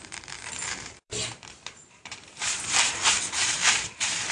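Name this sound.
stirring leaves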